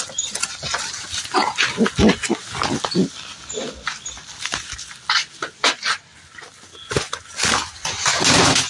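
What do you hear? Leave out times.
Jet black Saharanpuri pigeons in a loft.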